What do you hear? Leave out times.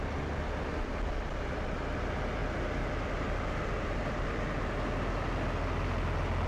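Two electric bathroom fan heaters running together with rain mixed in: a steady blowing hiss over a low hum. The hum slowly swells and eases again.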